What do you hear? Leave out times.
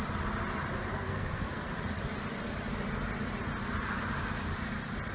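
Car driving slowly, heard from inside the cabin: a steady low rumble of engine and tyre noise.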